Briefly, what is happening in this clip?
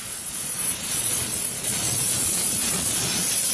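CNC laser cutter cutting MDF: a steady rushing hiss of blowing air, with a thin high whine and a fainter tone that comes and goes as the cutting head moves.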